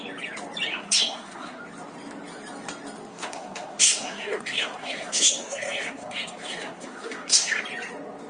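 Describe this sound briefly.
Cockatiels bathing in a shallow plastic tub of water, flapping their wings and splashing in short spurts, with sharp squawks and chirps scattered throughout.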